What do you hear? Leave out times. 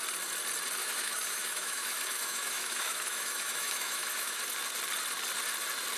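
Drill press running steadily as its bit bores into a clamped aluminum block, cutting easily with a baby-oil and paraffin-oil cutting fluid.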